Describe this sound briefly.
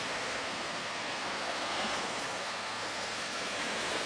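Sea surf washing onto a sandy beach: a steady rush of waves that swells louder.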